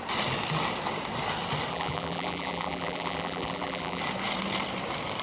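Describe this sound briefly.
Meat sizzling in a small pot on a canister gas camping stove as it is stirred, with light clicks of the utensil against the pot.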